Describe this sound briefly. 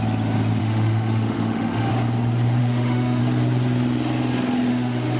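Heavy tracked armoured vehicle's engine running: a loud, steady deep drone with a fainter high whine held above it.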